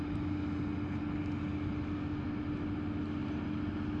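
John Deere 7530 tractor's diesel engine running steadily under load while pulling a Steeno cultivator, with one steady droning tone over a continuous rumble.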